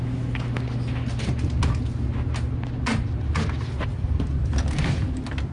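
A door being opened: a few sharp knocks and clicks, the loudest about three seconds in and again half a second later, over a steady low hum.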